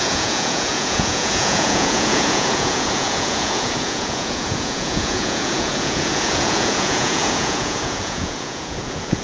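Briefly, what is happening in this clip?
Black Sea surf breaking on a sandy beach.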